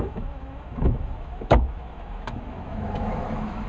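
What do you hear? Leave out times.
Car driving on a wet gravel road, a steady low rumble of tyres and engine heard from inside the car.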